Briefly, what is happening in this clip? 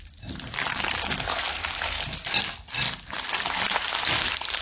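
Hands kneading and squeezing sticky slime mixed with foam beads and sprinkles: a dense, irregular run of small sticky pops and squishes.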